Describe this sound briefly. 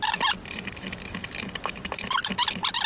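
Metal parts of a monitor-arm pole clamp clinking and rattling as it is unscrewed with an Allen key and taken off the pole. The clinks come in irregular clusters with short pauses between them.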